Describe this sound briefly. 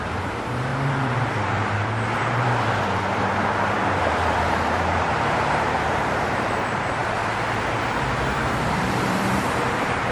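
Steady traffic noise.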